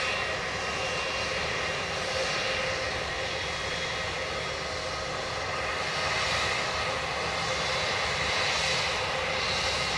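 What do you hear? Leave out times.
Airbus A320's twin IAE V2500 turbofan engines at taxi power.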